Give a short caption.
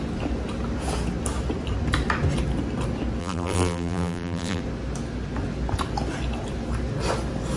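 A person eating rice and beef soup by hand, close to the microphone: chewing and mouth sounds with scattered clicks and clinks of dishes, over a steady low hum.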